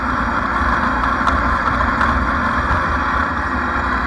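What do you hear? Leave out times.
Small petrol engine of lawn equipment running at a steady speed, with a steady low hum beneath.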